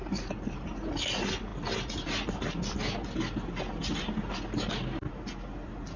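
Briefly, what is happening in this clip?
Crisp puffed shrimp crackers bitten and chewed close to the microphone: crunchy bites and chewing crackles.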